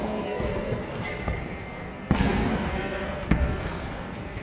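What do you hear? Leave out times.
Boxing sparring: dull thuds of gloved punches landing and footsteps shuffling and stamping on the ring canvas.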